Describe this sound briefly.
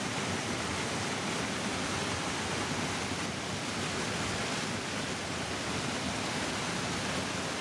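Mountain creek rushing as whitewater over boulders and small drops: a steady, unbroken rush of water noise.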